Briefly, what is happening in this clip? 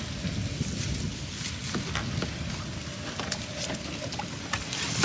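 Water splashing and pattering as a net fish trap is hauled up through the water hyacinth into a small boat.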